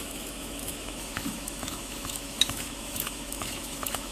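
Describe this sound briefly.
A metal spoon stirring thick flour batter in a glass bowl, with many light, irregular clicks and scrapes of the spoon against the glass.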